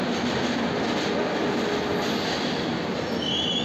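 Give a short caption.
Passenger train coach rolling slowly along a platform as it brakes on arrival, with a steady rumble from the running gear.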